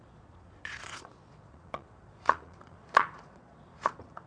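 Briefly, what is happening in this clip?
A kitchen knife slicing calabacita (Mexican squash) on a wooden cutting board.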